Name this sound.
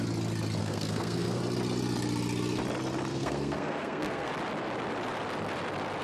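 pickup truck engine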